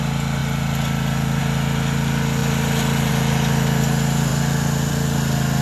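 Engine of a Bad Boy zero-turn riding mower running steadily as the mower drives along, growing a little louder near the end.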